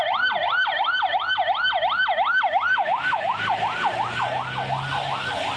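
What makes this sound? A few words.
ambulance siren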